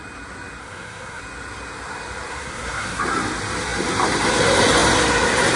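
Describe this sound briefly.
Freight train led by locomotive 8649 approaching and passing.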